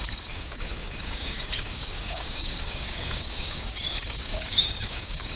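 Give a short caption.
Steady chorus of night insects, a fast pulsing trill with a higher buzzing trill joining on and off.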